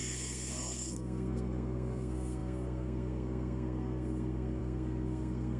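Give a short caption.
An engine running steadily with a low, even hum.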